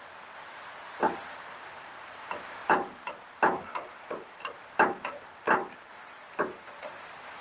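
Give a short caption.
Wrench clicking and clinking against metal while bolts at the front of a Ford Model T's torque tube are undone.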